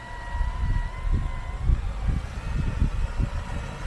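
A steady motor whine that wavers slightly in pitch, over irregular low rumbling and buffeting.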